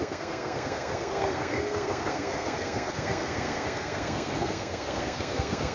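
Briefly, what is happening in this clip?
Steady rushing rumble of a lahar, a cold-lava flood of muddy water and stones flowing down a rocky volcanic river channel, mixed with wind buffeting the microphone.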